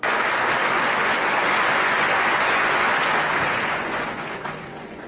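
Large audience applauding, starting suddenly a moment in and then gradually dying down.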